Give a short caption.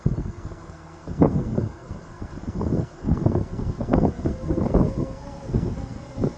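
John Deere 6150R tractor's engine running as it drives a Schuitemaker Rapide 580 loader wagon unloading grass.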